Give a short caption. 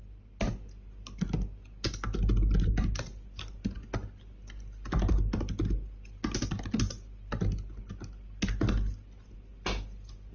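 Typing on a computer keyboard: runs of quick key clicks in several bursts with short pauses between them.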